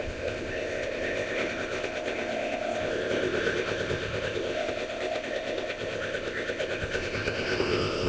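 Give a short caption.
AM radio static from a GE Superadio tuned to 1700 kHz, a steady rushing, crackling noise with the weak long-distance station barely coming through.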